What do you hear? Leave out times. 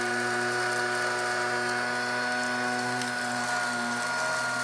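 A 1990s Dirt Devil Handy Zip corded handheld vacuum running steadily with a high motor whine, its belt-driven brush bar on carpet, picking up crushed eggshell fragments that rattle as they are sucked in.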